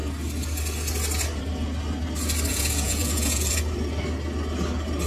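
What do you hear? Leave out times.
Electric arc welding on a steel shaft.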